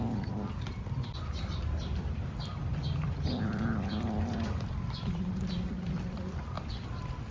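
Cat eating raw fish: a steady run of short, wet chewing clicks, with three low, drawn-out calls, one near the start, one about halfway and one in the second half, typical of a cat growling over its food.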